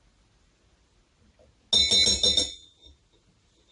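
A metal spoon clinking rapidly against a stainless steel cocktail shaker, a quick run of about five clinks with a short ring, about two seconds in.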